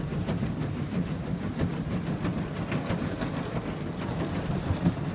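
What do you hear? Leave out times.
Automatic car wash machine working over a car, heard from inside the cabin: a steady rumbling rush of noise.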